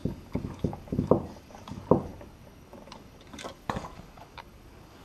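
Scattered clicks and knocks of a screwdriver turning a side terminal screw on a Legrand slide dimmer switch, with the switch body rattling in the hand. The two sharpest knocks come about one and one and a half seconds in, with a few fainter ticks after.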